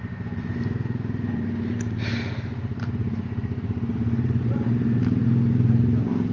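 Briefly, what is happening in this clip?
A motor vehicle engine, likely a motorcycle, runs steadily with a fine pulsing hum and grows gradually louder. A few light metallic clicks come through on top of it.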